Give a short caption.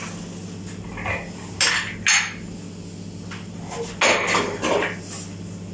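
Kitchenware being handled.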